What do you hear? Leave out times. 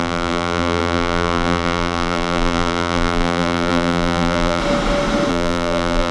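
Boeing 737-800's CFM56-7B turbofan engines at takeoff thrust as the jet rolls down the runway and lifts off. Steady jet engine noise.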